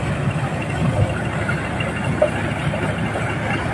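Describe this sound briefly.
Diesel-powered mobile corn sheller running steadily, its engine and threshing drum stripping kernels from the cobs fed into the hopper.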